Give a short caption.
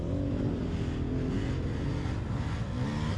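Several enduro motorcycles revving up and down as they climb a dirt trail, their engine notes overlapping and rising and falling.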